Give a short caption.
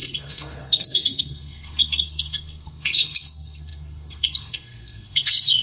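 European goldfinch singing: bursts of rapid twittering and chirping notes, some sliding sharply in pitch, broken by short pauses.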